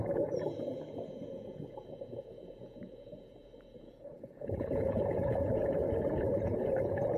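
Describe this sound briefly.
A diver breathing underwater through the demand regulator of a hookah (surface-supplied air) rig. Each inhale draws a faint high whistling hiss through the valve, and each exhale is a loud gush of bubbles.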